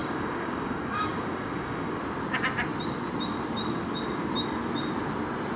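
Gull calls: short nasal calls, a brief one about half a second in and a louder one near the middle, over a steady background hiss. A run of about five short, high chirps follows in the second half.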